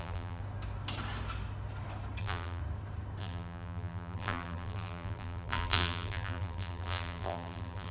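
Kitchen handling sounds at a counter: about half a dozen short clicks and knocks of utensils and food being handled, the loudest about five and a half seconds in, over a steady low hum.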